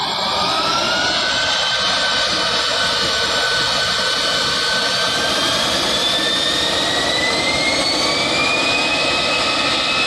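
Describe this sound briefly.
Jet engines of a Citilink Airbus A320 spooling up to takeoff thrust.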